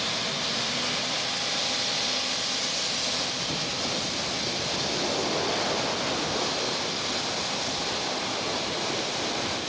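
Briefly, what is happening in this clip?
Boeing 737's CFM56 turbofan engines running as the airliner taxis away from the gate: a steady jet rush with a high whine.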